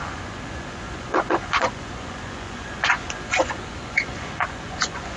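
Tarot cards being handled over a wooden table: light, sharp taps and clicks as a card is drawn from the deck and laid down, with a small cluster about a second in and single clicks scattered after.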